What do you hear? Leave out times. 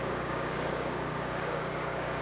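Small gas engine of a pressure washer running steadily.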